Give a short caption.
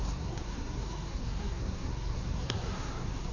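A cat purring steadily.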